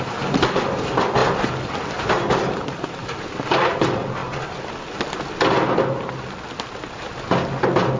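Big stones tumbling, knocking and rumbling against each other in a series of heavy crashes, over the steady low hum of a heavy diesel engine.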